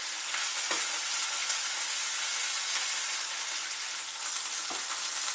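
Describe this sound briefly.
Chicken pieces sizzling hard in hot oil in a nonstick frying pan, with a few sharp knocks as tongs turn the pieces.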